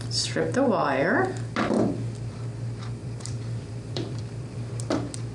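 Hand wire strippers cutting and pulling the insulation off a small automotive wire, with a sharp snap about one and a half seconds in, then a few light clicks as the tool and wire are handled.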